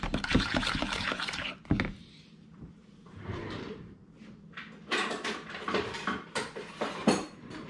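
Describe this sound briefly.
A metal fork stirring and scraping thick cream cheese maple frosting in a bowl.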